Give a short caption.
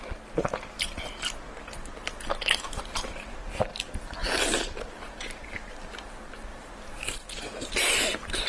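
Close-miked eating sounds: a person biting and chewing a soft, sauce-glazed food, with many short, irregular bites and wet mouth smacks.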